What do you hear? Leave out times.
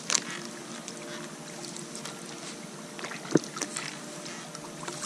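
Kayak paddle strokes through still swamp water, with scattered small clicks and knocks of the paddle and hull, over a steady low hum.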